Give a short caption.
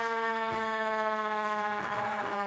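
Fire truck siren sounding one long continuous tone that slowly falls in pitch.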